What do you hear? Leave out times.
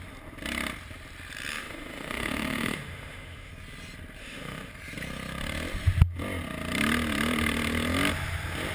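Motocross bike engine revving hard and easing off over and over as it is ridden round a track, rising and falling in pitch, heard through a helmet-mounted camera with a steady rush of wind noise.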